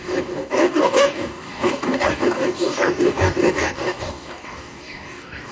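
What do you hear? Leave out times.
Large kitchen knife sawing through a raw salmon fillet against a cutting board.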